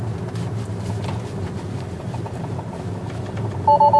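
Steady road and tyre noise inside a moving Tesla's cabin. Near the end, a quick triple chime sounds: the car refusing to engage Autopilot on this road.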